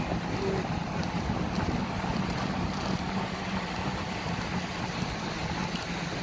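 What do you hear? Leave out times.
Ocean surf breaking and washing onto a sandy beach, with wind rumbling on the microphone: a steady rushing noise without breaks.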